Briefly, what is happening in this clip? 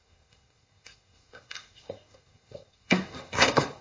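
Irregular clicks, taps and scraping from a Lenovo A526 smartphone being taken apart by hand: a plastic pry tool works the plastic frame loose and the circuit board is lifted out of the housing.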